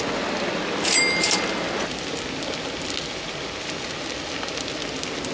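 Small wood fire crackling with a steady hiss as whole fish sizzle over it in a wire grill basket, with a few sharp clicks about a second in.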